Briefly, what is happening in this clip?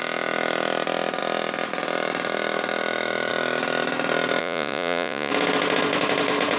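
The 100 cc BMA clip-on engine of a 1920s Terrot motorized tandem running on the road with fast, even firing.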